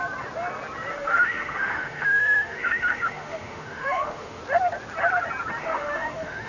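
A chorus of many short, overlapping animal calls, some sliding up or down in pitch, going on without a break.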